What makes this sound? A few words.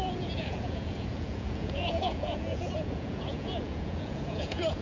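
distant voices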